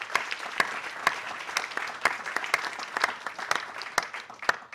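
Audience applauding: many hands clapping together, tapering off and stopping near the end.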